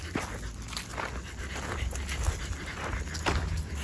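A small dog on a leash making short sounds as it walks, with footsteps on dry, leaf-strewn ground and a low rumble of wind or handling on the microphone.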